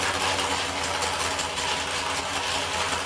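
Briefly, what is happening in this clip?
A 496 cubic-inch big-block Chevrolet V8 with a solid roller cam, running steadily at idle on an engine dyno, with no revs.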